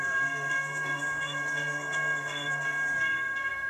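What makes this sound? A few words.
crossing bell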